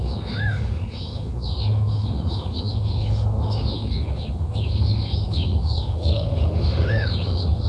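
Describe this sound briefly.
Many small birds chirping together, a dense, steady chatter of short high chirps, with a few brief whistled notes now and then over a low steady rumble.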